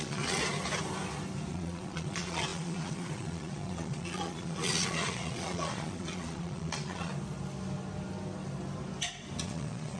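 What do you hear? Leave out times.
Steady low hum and rumble of a commercial kitchen with the gas burners lit and curries simmering, with scattered clinks and scrapes of metal ladles against metal pans.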